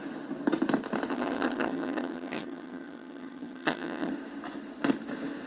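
Aerial fireworks exploding at a distance: a bang at the start, a quick run of crackling pops about half a second in, then single booms spaced a second or so apart.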